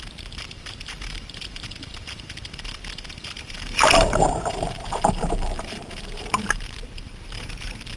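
Sea kayak capsizing in a deliberate roll: one loud splash about three and a half seconds in as the boat goes over, then splashing and gurgling water for a couple of seconds, a smaller splash a little later as it rolls back up, and low water noise either side.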